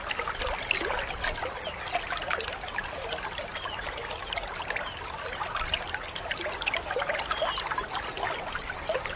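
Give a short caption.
A colony of white-eyes (pleci) calling together: an unbroken, dense chatter of many short, overlapping, falling chirps mixed with rough 'ngrik' calls.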